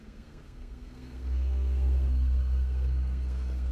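A compact 4x4 SUV's engine running as it drives past, a low rumble that grows much louder about one and a half seconds in and stays loud.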